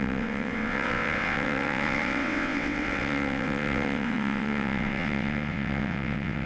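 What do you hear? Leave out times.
Ford-Cosworth DFV V8 of a Lotus 91 Formula One car, heard from on board at racing speed. Its pitch rises and falls again and again as the car accelerates and slows through the corners.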